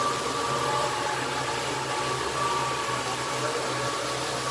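River cruise boat's engine running steadily under way, a low hum with a steady higher tone, over a constant wash of water and wind noise, heard from inside the passenger cabin.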